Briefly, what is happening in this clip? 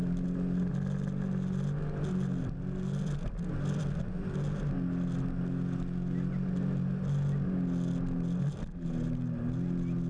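Jet ski engine running at speed, its pitch dipping and climbing back a few times as the throttle is eased and opened again, with frequent short knocks as the hull hits the water.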